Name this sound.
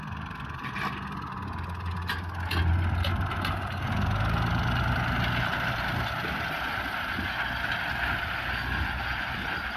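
tractor engine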